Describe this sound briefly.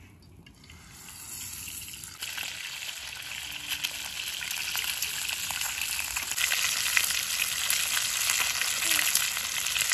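Saffron-coated stuffed fish frying in oil in a pan over a wood fire, sizzling. After a quiet start with a couple of sharp clicks.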